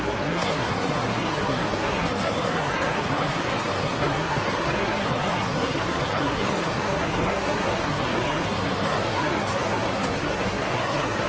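Steady, even rushing noise with a low hum underneath, which fits the compressor and fan of a running fried ice cream roll machine chilling its pan.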